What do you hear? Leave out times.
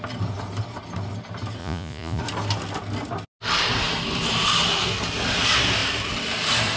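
Small electric cement mixer running.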